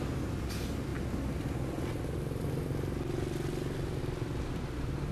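Heavy diesel engine of construction machinery running steadily under load, with a short knock under a second in.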